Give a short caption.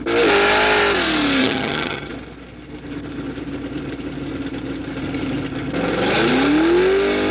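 Drag racing car engine revving.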